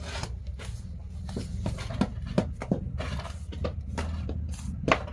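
An irregular series of short knocks, about two or three a second, over a low steady hum.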